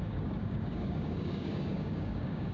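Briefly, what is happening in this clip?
Steady road and engine noise from a car driving along a highway.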